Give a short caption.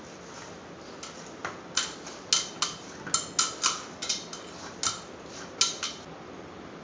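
Stainless steel mixing bowl clinking and knocking against the counter while oiled dough is kneaded and slapped inside it: irregular taps and clicks.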